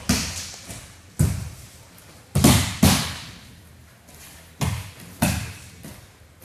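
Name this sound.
breakfall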